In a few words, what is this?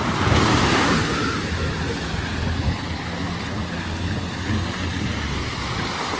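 waves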